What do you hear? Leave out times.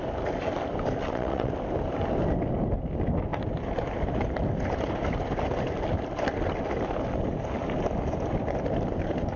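Wind rushing over the microphone of a camera on a Nukeproof Mega mountain bike, mixed with the tyres rolling over a gravel track and a scatter of small clicks and knocks from stones and the bike.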